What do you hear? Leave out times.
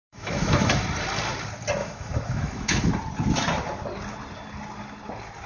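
Demolition excavator running while it breaks apart a cinder-block wall.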